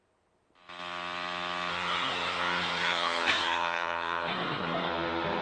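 Steady, high mechanical whine of aircraft engines starting about half a second in, with a few tones gliding downward in pitch around the middle.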